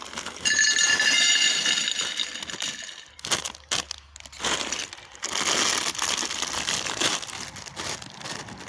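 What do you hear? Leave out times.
Plastic snack packets crinkling and tearing as they are opened, and thin salted pretzel sticks clattering onto a plate.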